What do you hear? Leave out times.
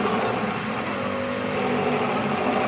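A motor-driven workshop machine running steadily: several steady tones over a rough, continuous noise.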